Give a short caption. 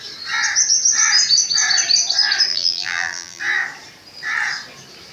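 Birds calling outdoors.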